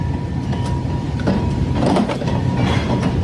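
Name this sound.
power press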